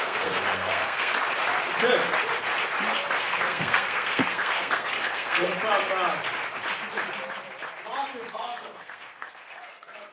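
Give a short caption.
Concert audience applauding with scattered shouts and cheers.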